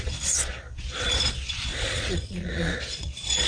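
Gloved fingers scraping and rubbing gritty ash and soil off a half-buried glass wine bottle, an irregular soft rasping with a sharp knock at the very start.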